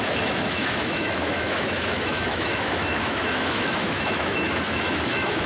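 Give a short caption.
Union Pacific SD70M freight locomotives blowing their horn as they approach and pass.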